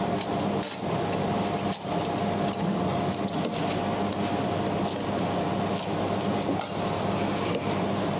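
Steady, loud machine hum with a few fixed pitches, with several light clicks and knocks as the wire feeder's drive roller and spool are handled and fitted.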